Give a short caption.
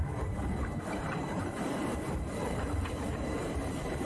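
Wind buffeting the microphone and road noise from a Harley-Davidson LiveWire electric motorcycle riding at street speed: a steady, rumbling rush with a faint high, thin tone.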